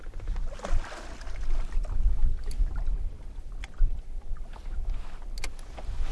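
Wind rumbling on the microphone aboard a fishing boat, steady, with a few faint clicks and knocks.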